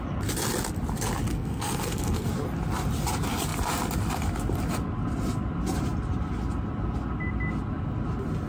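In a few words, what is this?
rustling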